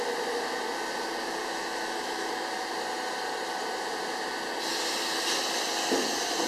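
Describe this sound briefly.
New York City Subway R68-series train running through the station.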